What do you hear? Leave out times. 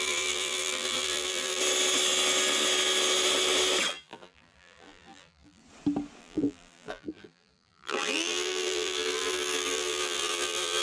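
Cordless circular saw cutting a wooden board in two runs.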